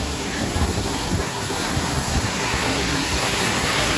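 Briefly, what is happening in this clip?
A steady rushing noise with a heavy, uneven rumble at the low end.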